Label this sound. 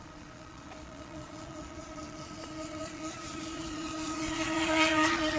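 RC boat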